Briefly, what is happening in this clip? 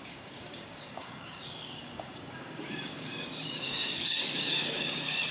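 High-pitched animal calls.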